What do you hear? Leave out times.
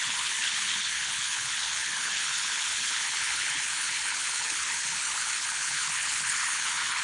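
N scale model trains running on a two-track oval, a New Haven 0-6-0 steam locomotive and a Pennsylvania RR Keystone Limited. Their small motors and wheels on the rails make a steady high hiss and whir.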